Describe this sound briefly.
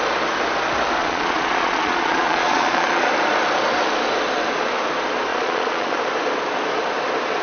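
Chevrolet Tornado's four-cylinder engine idling steadily, heard close up under the open hood.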